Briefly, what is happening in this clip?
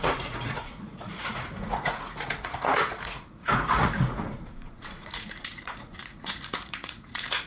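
Plastic wrapping and packaging of a sealed hockey card box crinkling and tearing in irregular bursts as the box and its packs are opened by hand.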